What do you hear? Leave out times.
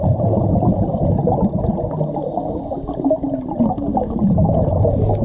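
Scuba divers breathing through regulators, heard underwater.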